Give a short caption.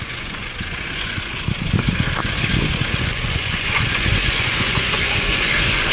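4x4 vehicle driving on a rough off-road mountain track: the engine runs steadily under tyre noise, with frequent short knocks and jolts from the bumps.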